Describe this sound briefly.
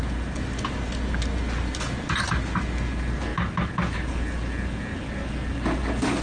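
Wooden chopsticks clicking and scraping against a stainless steel frying pan as pasta and bacon are stirred and tossed in sauce. There are scattered sharp clinks, some in quick clusters, over a steady low kitchen hum.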